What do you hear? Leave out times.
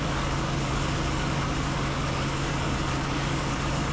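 Helicopter in flight: loud, unchanging engine and rotor noise with a steady low hum.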